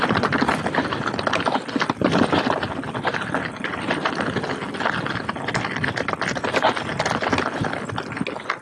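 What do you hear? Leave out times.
Enduro mountain bike rolling over a rocky trail.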